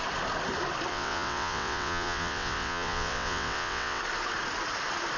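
Small waterfall pouring down the rock into a canyon pool: a steady, even rush of falling water. A couple of low knocks sound right at the start.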